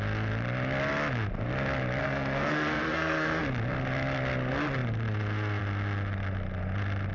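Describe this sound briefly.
Dirt bike engine heard close from the rear fender, running hard and revving up and dropping back several times as the throttle is worked and gears change.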